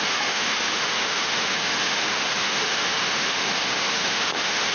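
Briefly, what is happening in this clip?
Waterfall running: a steady rush of falling water.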